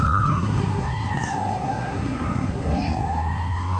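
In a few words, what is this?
siren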